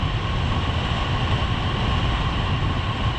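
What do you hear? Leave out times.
Skis running fast over groomed corduroy snow, a steady hiss and scrape with heavy wind noise on the microphone.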